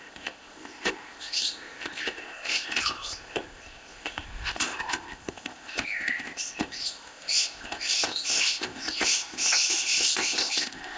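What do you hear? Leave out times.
Water pump pliers squeezing spring-loaded hose clamps and working them back onto rubber heater hoses: irregular metallic clicks, snaps and short scraping sounds.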